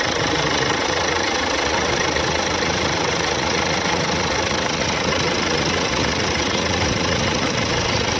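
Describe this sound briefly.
Ford Figo Aspire's engine running steadily at idle under the open bonnet while its AC pressures are checked on a gauge manifold.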